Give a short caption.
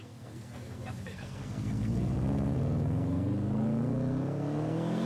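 Subaru Impreza's flat-four engine revving up hard under full acceleration, its pitch climbing steadily.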